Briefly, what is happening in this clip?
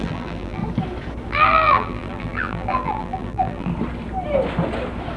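Young children's voices, chattering and squealing.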